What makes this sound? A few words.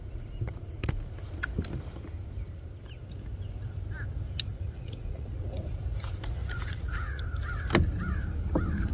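crow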